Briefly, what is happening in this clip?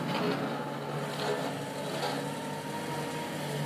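Diesel engines of heavy excavator rigs running steadily.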